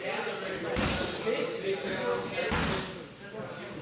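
Two hard strikes landing on handheld Thai pads, about a second and a half apart, each a sharp smack.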